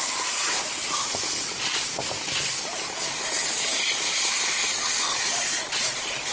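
Garden hose pistol-grip spray nozzle hissing steadily as a jet of water washes sand off freshly cast aluminium skulls.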